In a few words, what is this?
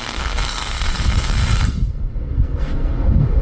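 welder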